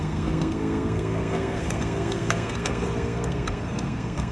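Light plastic clicks and ticks of wiring connectors being handled, a few sharp ones standing out, over a steady low engine hum.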